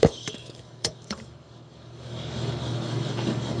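A few knocks from the phone being handled, then a bathroom sink tap is turned on and water runs steadily into the basin from about halfway through.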